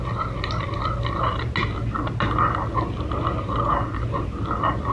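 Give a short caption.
Metal spoon stirring a glue, water and blue food colouring mixture in a bowl: scraping and clinking against the bowl.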